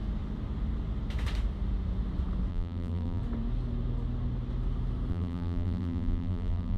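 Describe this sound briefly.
Inside an ADL Enviro500 MMC double-decker bus on the move: its Cummins L9 Euro 6 diesel and ZF Ecolife automatic gearbox run under a steady drone over road rumble.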